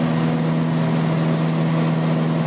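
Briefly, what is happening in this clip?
Cessna 162 Skycatcher's Continental O-200 four-cylinder engine and propeller running with a steady drone, heard from inside the cockpit.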